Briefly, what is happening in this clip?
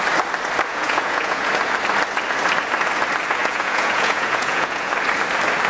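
Audience applauding.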